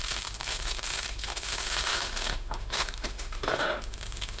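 Imitation crab sticks being torn into shreds by hand, a soft, irregular rustling with small clicks.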